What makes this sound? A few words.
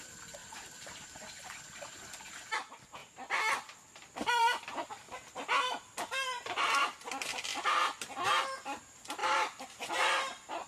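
chicken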